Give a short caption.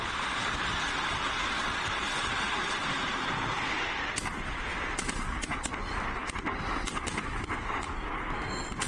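Salvo of rockets launching from multiple rocket launchers.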